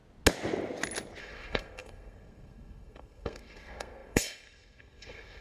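.338 Lapua Magnum rifle fired twice, about four seconds apart, the first shot the louder, with several lighter clicks between the shots.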